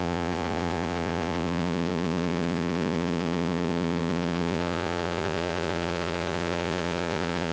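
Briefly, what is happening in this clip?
Engine and propeller of a Flight Design ultralight droning steadily in cruise, heard inside the small cabin.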